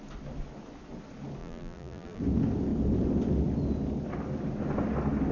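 Thunder from a thunderstorm: a low rumble starts suddenly about two seconds in and keeps on, then a louder crash breaks in near the end.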